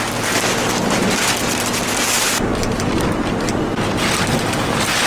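Clear plastic bags stuffed with pink poly-mailer packages crinkling and rustling as they are grabbed and loaded into a mail cart, in several irregular surges.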